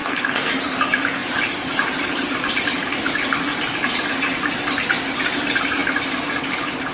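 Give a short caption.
Steady trickling and splashing of water circulating in a large fish tank, unbroken throughout.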